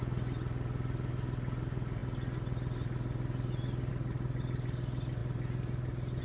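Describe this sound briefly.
Ride-on double-drum roller's engine running at a steady low hum as the roller drives along, rolling the cricket pitch.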